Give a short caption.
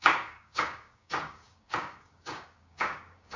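Kitchen knife chopping fresh coriander on a cutting board.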